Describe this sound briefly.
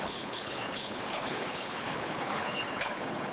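Car assembly line running.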